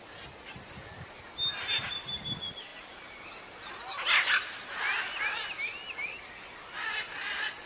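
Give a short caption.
Several birds chirping and calling.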